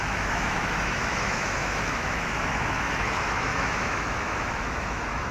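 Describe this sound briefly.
Steady road traffic noise: an even rumble of vehicle engines with no distinct events.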